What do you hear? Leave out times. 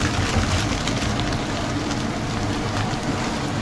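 Carrot, broccoli and cauliflower pieces tipped into a wok of red onions frying in hot oil, sizzling and crackling.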